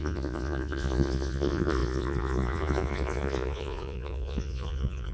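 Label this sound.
pouring water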